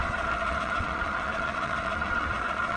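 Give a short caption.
Electric trailer tongue jack's motor running with a steady whine as it drives the jack post.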